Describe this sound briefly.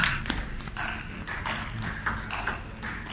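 Table tennis balls clicking: a stream of irregular light pings of balls bouncing on tables and paddles in a hall.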